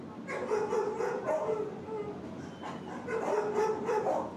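Shelter dog howling in a kennel: two drawn-out, wavering howls, the first starting about half a second in and the second about three seconds in, over background kennel noise.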